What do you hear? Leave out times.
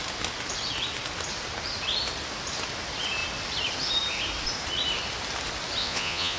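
Steady rain falling, with small songbirds chirping and calling many times throughout.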